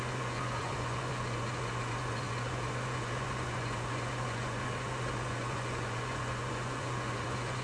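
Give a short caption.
Steady low hum with a constant hiss behind it, unchanging throughout: background noise of the recording room and microphone.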